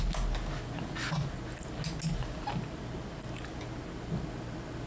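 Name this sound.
computer keyboard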